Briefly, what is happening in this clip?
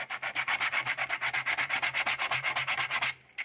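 Hand sanding or scraping the plastic shell of an old water tank: rapid back-and-forth rasping strokes, in runs broken by a few short pauses.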